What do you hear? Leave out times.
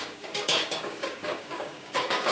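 Metal parts of a folding sheet-metal charcoal grill clattering and clanking as they are handled.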